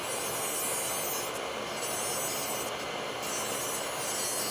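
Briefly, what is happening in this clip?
Dental lab rotary handpiece spinning a thin separating disc, cutting the printed support struts off a 3D-printed wax full-arch framework. It is a steady grinding whir, and its bite comes and goes as the disc touches and leaves the wax.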